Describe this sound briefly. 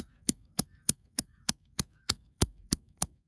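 Pegs being hammered into the ground to pitch a windscreen.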